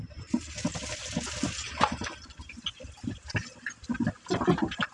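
Sliced onions dropped into hot mustard oil in a frying pan, sizzling with a steady hiss and scattered crackling pops. The hiss begins about half a second in as the onions hit the oil.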